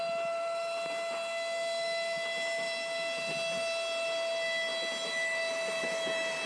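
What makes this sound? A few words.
train horn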